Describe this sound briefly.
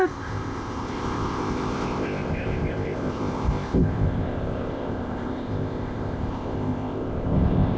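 Surf breaking and washing up a sandy beach in the shore break, a steady rush of water.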